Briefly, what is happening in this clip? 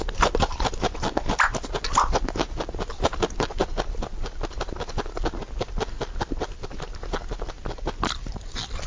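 A person eating cherry tomatoes and broccoli florets close to a clip-on microphone: biting and chewing, with many crisp crunches in quick succession.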